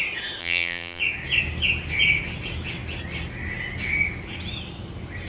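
Pre-dawn chorus of frogs and birds: many short chirping calls repeating without a break, over a faint low hum.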